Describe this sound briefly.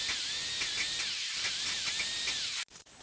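Electric angle grinder spinning up and running with a steady high whine.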